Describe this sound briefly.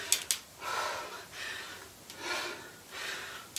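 A woman breathing hard from exercise.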